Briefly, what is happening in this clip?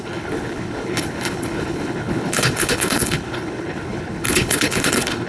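Guinea pig drinking from a water bottle, its licking setting the metal sipper spout clicking in quick rattling runs.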